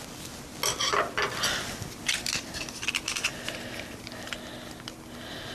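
A small screwdriver working the screw terminals of a plastic control terminal block, making light clicks and scrapes of metal on plastic, mostly in the first half.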